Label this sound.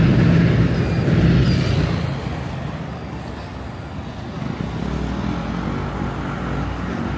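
traffic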